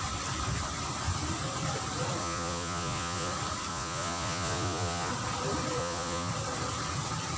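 Steady rush of shallow water flowing along a small concrete-walled irrigation ditch.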